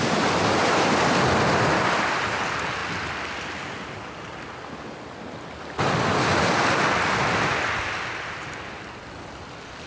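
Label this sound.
ocean waves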